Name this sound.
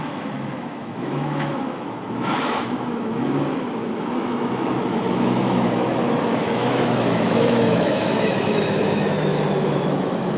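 dump truck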